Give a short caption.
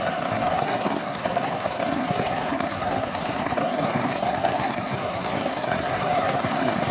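Domestic sewing machine running steadily at speed for free-motion stitching, its needle going rapidly up and down through the fabric.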